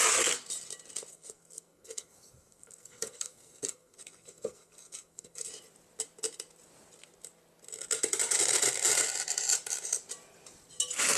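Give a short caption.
Scissors cutting into a block of green floral foam.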